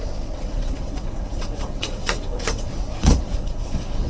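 Football trading cards being flipped through by hand, with faint scattered clicks of card stock and one much sharper click nearly three and a half seconds in, over a low steady hum.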